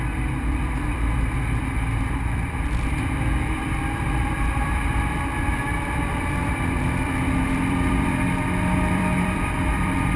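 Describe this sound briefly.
Subaru BRZ's 2.0-litre flat-four engine, heard from inside the cabin, pulling up through the revs under acceleration.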